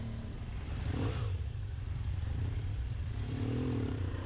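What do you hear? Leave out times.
BMW R1200GS flat-twin engine running as the motorcycle is ridden through town streets, its pitch shifting several times with the throttle.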